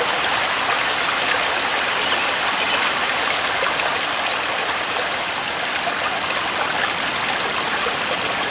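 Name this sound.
stream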